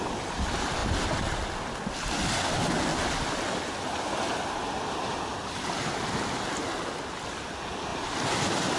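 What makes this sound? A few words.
sea waves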